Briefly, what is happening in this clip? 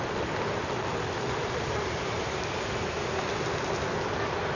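Steady wash of city street noise: a continuous hiss and rumble of traffic, with no single event standing out.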